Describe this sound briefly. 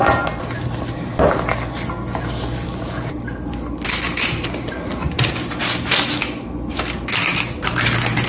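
Kitchen handling sounds: scattered short scrapes and clicks of utensils and food being worked, a few at a time with pauses between, over a low steady hum.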